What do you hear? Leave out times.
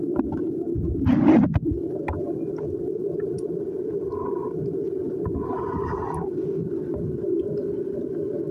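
Thick ground-meat and tomato sauce simmering in a large pan, bubbling low and steadily.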